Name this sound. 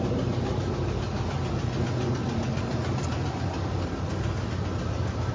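car engine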